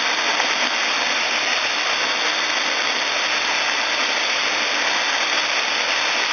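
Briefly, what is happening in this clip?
Electric drill with a paint-mixing paddle running steadily, blending tung oil into a gallon of milk paint.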